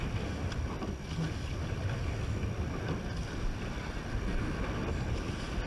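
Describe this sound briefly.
Wind buffeting the microphone over the rush of water along a rowed surf boat's hull and oars as the crew pulls through the sea.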